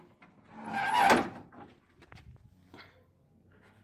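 Rear engine lid of a Volkswagen Kombi being unlatched and opened: a brief scraping noise that builds and stops about a second in, then a few faint clicks and knocks.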